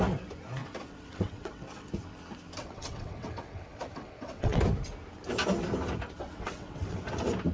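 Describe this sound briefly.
Knocks, clunks and scraping as a heavy lithium battery enclosure, about 280 pounds, is manoeuvred into place.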